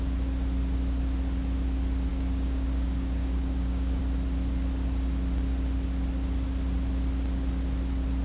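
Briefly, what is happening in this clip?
Steady low electrical hum of a few fixed tones with faint hiss, unchanging throughout; no kart engine or other event is heard.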